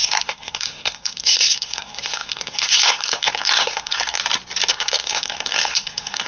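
Trading-card pack wrapper being torn open and crinkled: a dense, irregular run of crackles and rips, loudest a little over two and a half seconds in.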